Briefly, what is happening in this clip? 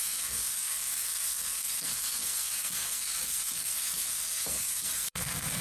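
Small clams (hai gua zi) sizzling with a steady hiss in hot oil in a wok, stirred with a metal spatula with a few faint scrapes.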